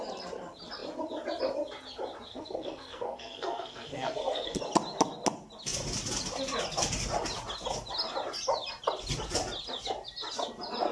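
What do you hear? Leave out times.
A hen clucking among her newly hatched chicks, whose many short high peeps run on throughout.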